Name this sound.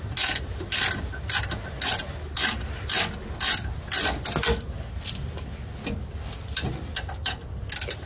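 ratchet wrench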